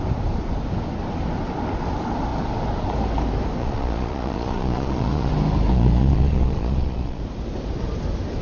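Steady road traffic noise, with a passing vehicle growing louder about six seconds in.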